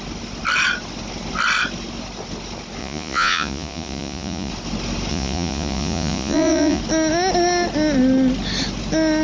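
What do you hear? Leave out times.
Toucan croaking calls played back through a device's speaker.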